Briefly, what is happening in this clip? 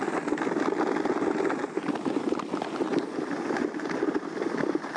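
Steady, loud rushing noise from being towed at speed over a snow-packed road behind a running husky: wind buffeting the microphone together with the ride over snow and ice. It starts suddenly as the run begins.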